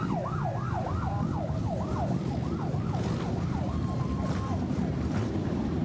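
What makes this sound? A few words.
siren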